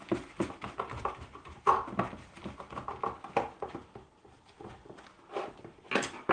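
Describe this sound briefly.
Screwdriver undoing screws in an electric shower's plastic casing, with a busy run of small clicks, taps and scrapes from handling plastic parts and metal screws.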